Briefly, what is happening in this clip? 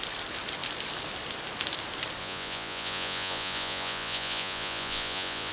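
Steady rain falling on wet rocks and the surface of a pool: an even hiss dotted with many small drop ticks.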